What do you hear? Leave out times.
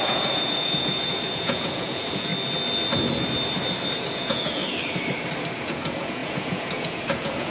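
SAVEMA feeder-conveyor belt and SVM 32I thermal transfer printer running as they feed and print cartons.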